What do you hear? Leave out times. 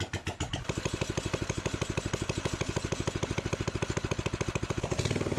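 Mini moto (pocket bike) engine running with slow, distinct firing pulses.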